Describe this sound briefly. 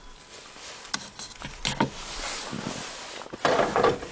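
Pasta and broccoli sizzling in a frying pan on a camp stove, a steady hiss.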